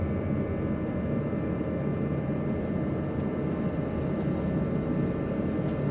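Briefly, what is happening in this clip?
Electric narrow-gauge train on the Bernina line running along the track, heard from inside the carriage: a steady rumble of wheels on rails with a faint steady whine above it.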